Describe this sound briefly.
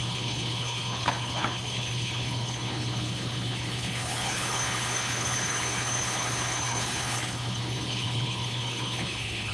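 Table saw running steadily, its blade cutting angled escapement kerfs in wooden plane blanks pushed through on a sled jig.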